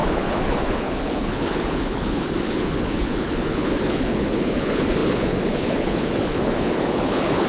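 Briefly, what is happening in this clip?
Rough surf breaking on a sandy beach.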